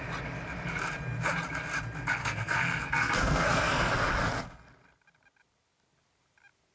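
A Multiplex EasyStar II foam RC plane belly-landing, heard from a camera mounted on the plane: a rushing noise with knocks as it skims low over the grass, then, about three seconds in, a loud scraping rush as the foam fuselage skids through the grass. It cuts off suddenly about five seconds in as the plane comes to rest.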